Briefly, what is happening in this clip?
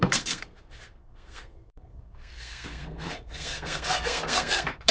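Hand tool scraping through wood in quick, repeated back-and-forth strokes, stopping and starting several times.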